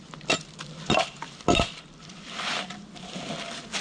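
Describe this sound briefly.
Axe chopping wood.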